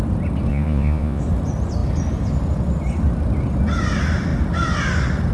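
A crow cawing twice, two harsh calls about a second apart, after faint chirps and thin high notes from small songbirds.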